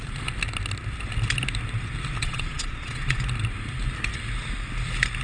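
Long-bladed speed skates stroking over black natural ice: steel blades scraping the ice, with irregular sharp clicks as strokes set down, over a steady low rumble.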